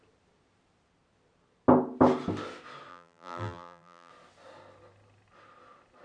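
Loud knocking on a door: three quick knocks about one and a half seconds in and another about a second later, followed by a person breathing heavily.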